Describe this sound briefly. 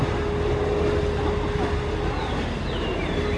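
Busy outdoor ambience: a steady low hum under a murmur of distant voices.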